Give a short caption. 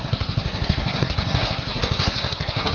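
Engine-driven circular saw bench running steadily, its large blade ripping mahogany logs and slabs into boards, with a fast, even engine pulse throughout.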